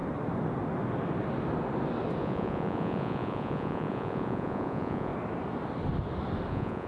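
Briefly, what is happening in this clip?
Twin-engine jet airliner's engines running as it rolls away down the runway, a steady jet noise that holds at much the same level throughout.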